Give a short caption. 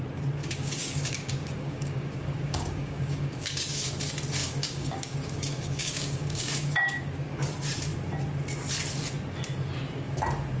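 Knife and kitchen dishes clinking and tapping as food is cut by hand over a dish, scattered short clicks over a steady low hum.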